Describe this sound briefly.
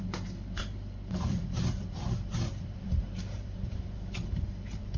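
Hands handling cookie dough on crinkling plastic wrap, with scattered soft taps and rustles. A low steady hum runs underneath.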